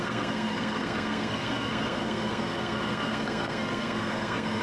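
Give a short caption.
Macintosh SE running with a steady hum from its cooling fan and spinning drive, with several constant tones, during startup while it loads its extensions.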